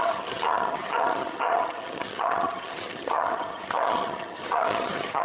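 Karelian-Finnish Laika hunting dog barking steadily, about two barks a second, at a game bird it is holding up in the trees. This is the bark by which it signals the hunter that the bird is found.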